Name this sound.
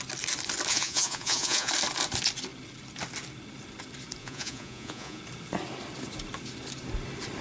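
card pack wrapper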